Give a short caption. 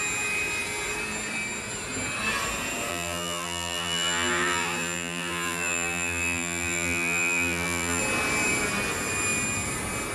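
Electric motor and propeller of a HobbyKing Galaxy 3D foam RC plane whining in flight, the pitch rising and falling with throttle and as the plane sweeps past.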